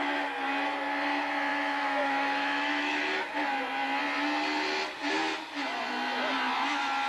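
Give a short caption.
Fiat Uno race car engine revving hard through a cone slalom, its pitch rising and falling again and again with gear changes and turns.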